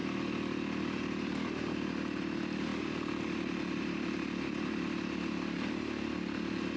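Motorcycle engine running at steady revs under load, climbing a loose gravel track.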